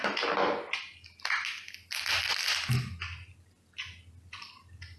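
Cooked crab being broken apart by hand: a few bursts of cracking, crunching shell, the loudest about two seconds in.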